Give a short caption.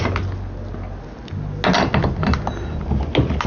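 Light, irregular clicking and tapping of hand tools and small metal parts against a chainsaw while its spark plug is being removed.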